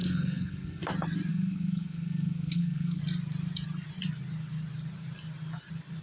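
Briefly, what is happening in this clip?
A man eating rice with his fingers from a steel plate: chewing, and a few sharp clicks of hand and food against the steel, over a low steady drone that fades slowly.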